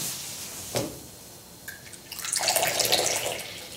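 Tea being poured from a small cast-iron teapot into a cup, a soft trickle lasting about a second and a half from a little past two seconds in. A soft knock about a second in.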